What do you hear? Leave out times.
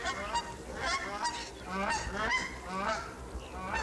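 Bald eagles calling.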